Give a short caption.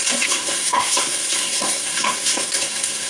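Wooden spoon stirring long-grain and wild rice and onions browning in a pot, with irregular strokes of the spoon against the pot over a steady sizzle. The onions are sautéed to the see-through stage.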